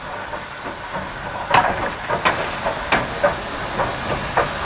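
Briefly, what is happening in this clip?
LMS Fowler 3F 'Jinty' 0-6-0 tank engine No. 47406 moving slowly under steam.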